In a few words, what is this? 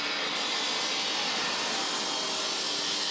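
spray gun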